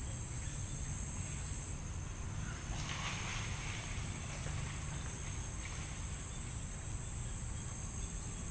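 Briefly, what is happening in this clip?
A steady, high-pitched insect chorus drones without a break.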